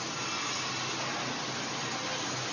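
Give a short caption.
Large band saw and powered roller conveyor in a sawmill, running steadily: a constant mechanical drone with a steady low hum.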